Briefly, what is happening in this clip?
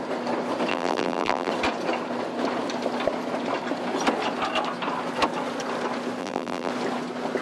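Hydraulic excavator travelling on its crawler tracks, heard from the cab: a steady diesel engine hum under continuous rapid clattering of the track links.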